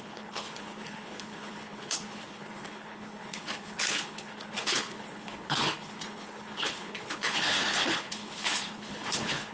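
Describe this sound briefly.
Clear plastic zip-lock bag of heat-shrink tubing crinkling and rustling as hands dig through it, with scattered sharp clicks and taps. A steady low hum runs underneath.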